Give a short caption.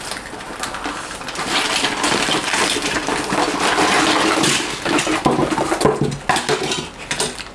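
A cardboard box being slit open with a knife and pulled apart: scraping and tearing cardboard with many sharp knocks and clinks as bagged small plastic game parts are handled.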